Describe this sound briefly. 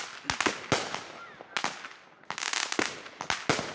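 Consumer fireworks going off close by: a rapid, irregular run of sharp bangs and crackles, with stretches of hissing as shells and sparks shoot up.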